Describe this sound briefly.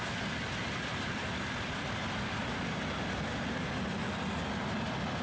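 Freight train of gondola wagons rolling past on the rails, the wheels running over the track in a steady loud rush.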